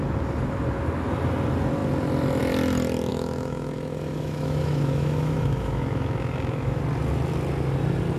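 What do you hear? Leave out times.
Street traffic: car and motorcycle engines running and passing on a city avenue, with a steady low engine rumble.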